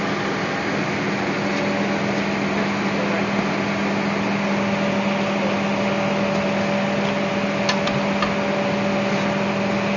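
Steady machine hum with a strong low drone, from a running motor or engine. A few faint clicks about eight seconds in.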